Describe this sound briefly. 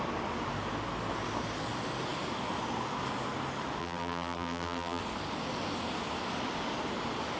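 Street traffic noise: a steady wash of passing vehicles.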